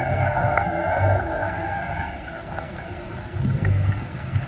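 Small RC model boat's motor whining steadily, fading out about two seconds in as the boat draws away. Low uneven rumbling fills the rest, with a short hiss near the end.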